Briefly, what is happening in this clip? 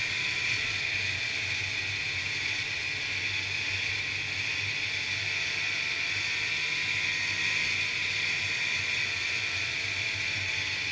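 Snowmobile running steadily along a trail at cruising speed: a constant engine drone with a high steady whine over it, the engine pitch drifting up and down a little with the throttle.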